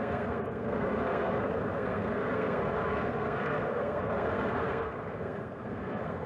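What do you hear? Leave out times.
Volcanic vent degassing with lava spatter.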